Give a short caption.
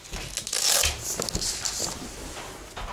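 Rustling and scuffing of people moving about and handling things close to the microphone.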